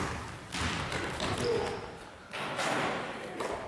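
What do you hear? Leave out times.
Basketball bouncing on a wooden gym floor: about seven hard thuds at irregular spacing, each ringing on in the echo of the hall.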